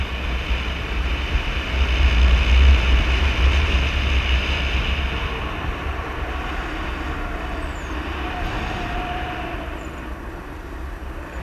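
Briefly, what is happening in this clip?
Wind rushing over the microphone of a paraglider pilot's camera in gliding flight: a steady low rumble and hiss that swells in gusts several times.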